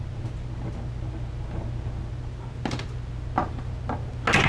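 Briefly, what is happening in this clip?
Scattered clicks and knocks of hand tools handled on a workbench: a soldering iron set down and end-nipper fret pullers picked up.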